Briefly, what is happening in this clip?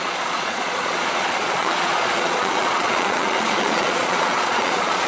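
Diesel-hauled express passenger train passing through at speed.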